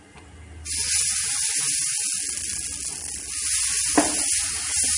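Red lentil chilla batter sizzling on a hot iron tawa: a steady, loud hiss that starts suddenly about a second in, when the batter hits the hot griddle.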